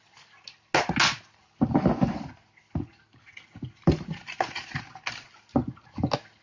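Cardboard egg-crate pieces and paper rustling and knocking against plastic containers as they are shaken and tipped into a plastic tub, with several sharp knocks between spells of rustling.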